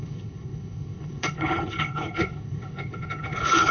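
Metal-on-metal scraping as a ring is slid down a steel axle shaft by hand, in two stretches of about a second each, the second louder with a light metallic ring.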